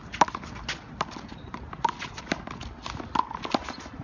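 Handball rally on a one-wall court: the rubber ball smacking off players' hands and the concrete wall, mixed with sneakers squeaking and scuffing on the concrete, in an irregular run of sharp hits.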